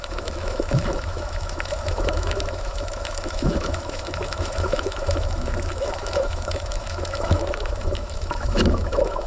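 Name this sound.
underwater water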